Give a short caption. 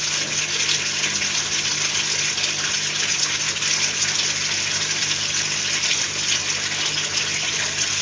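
Whirlpool AWG 371 front-loading washing machine on a rinse.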